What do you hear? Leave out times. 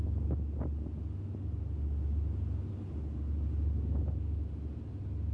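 Low, gusting rumble of wind buffeting the microphone on the deck of a moving ship, over the drone of the ship's engines.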